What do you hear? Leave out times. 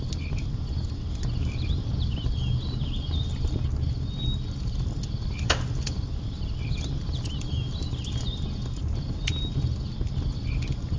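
Wood campfire crackling.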